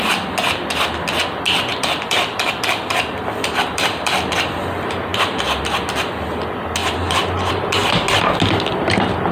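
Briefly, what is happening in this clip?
Handheld vegetable peeler scraping the skin off a kalabasa squash in quick repeated strokes, with a couple of sharper knocks along the way.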